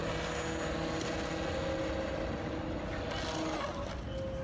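Small electric motor and propeller of a homemade foam RC plane running with a steady whine, then cutting off about four seconds in. Two sharp knocks come in the first second or so.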